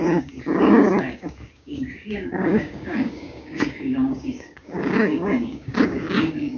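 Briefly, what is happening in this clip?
Pomeranian puppies growling in irregular short bouts as they play-fight, the growls of play rather than aggression.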